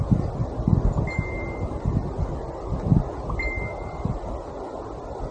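Wind buffeting the microphone and irregular thuds of footsteps on a dirt track, with two short, clear high ringing notes about two seconds apart.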